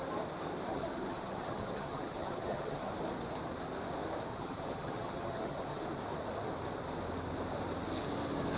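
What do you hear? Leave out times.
A motorcycle passing along a wet road.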